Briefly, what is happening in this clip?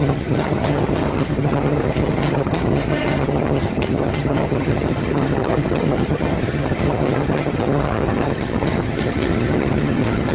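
Class 26 diesel-electric locomotive D5343 (26043) hauling a passenger train at speed. Its Sulzer six-cylinder diesel engine runs steadily under load, mixed with the clickety-clack of the wheels over rail joints.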